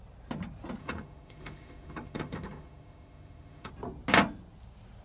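Handling clatter: a run of light clicks and knocks, then one loud metallic clank about four seconds in as a metal chainsaw file guide is picked up off a steel pickup truck bed.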